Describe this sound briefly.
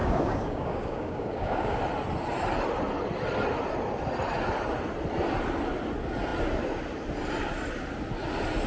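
Steam-hauled passenger train passing close by.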